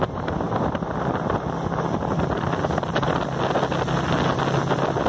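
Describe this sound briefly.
Speedboat engine running steadily at speed, with water rushing past the hull and heavy wind buffeting the microphone.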